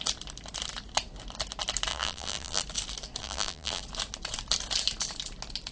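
Foil wrapper of a Mosaic Draft Picks trading-card pack crinkling and tearing as it is peeled open by hand: a quick, uneven string of small crackles.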